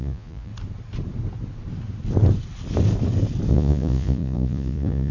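Wind buffeting the camera microphone in gusts, a low uneven rumble with its strongest gust about two seconds in.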